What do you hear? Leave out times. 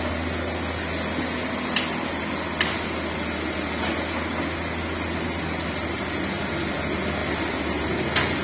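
Komatsu hydraulic excavator's diesel engine running with a steady low drone while it loads sand into a dump truck.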